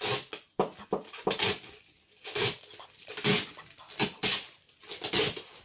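Plastic keys of an unpowered Casio portable keyboard clacking as children press and mash them: an irregular clatter of short knocks with no notes sounding.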